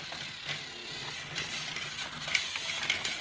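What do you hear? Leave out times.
Battery-powered Trackmaster toy engine being handled on plastic track.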